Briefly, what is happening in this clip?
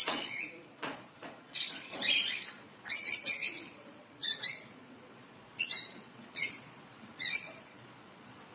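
Captive birds calling.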